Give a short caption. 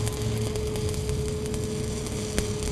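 Stick-welding (SMAW) arc crackling steadily as the electrode burns off, running a bead on steel pipe.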